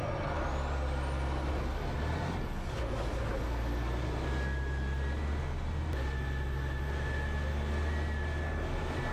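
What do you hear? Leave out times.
Race truck's diesel engine running hard on track, heard from the passenger seat inside the cab, with loud continuous engine and road noise.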